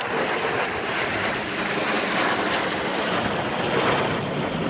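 A formation of Alpha Jet trainer jets flying past, giving a loud, steady jet-engine noise that builds up in the first second and then holds.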